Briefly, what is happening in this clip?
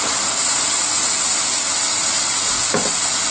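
Sous vide steak searing on a Kitchen HQ electric grill's metal grill plate, turned up to maximum: a steady, loud sizzle that starts suddenly as the steak is laid down with tongs.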